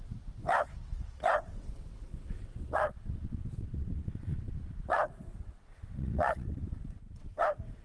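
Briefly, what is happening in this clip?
West Highland White Terrier barking.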